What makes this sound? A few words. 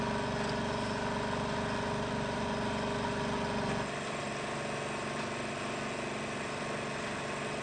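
motor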